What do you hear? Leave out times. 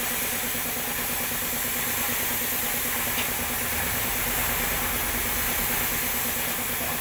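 Compressed-air paint spray gun hissing steadily as it sprays paint onto a metal gate frame, with an air compressor running steadily underneath.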